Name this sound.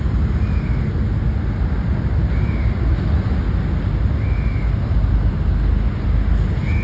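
bird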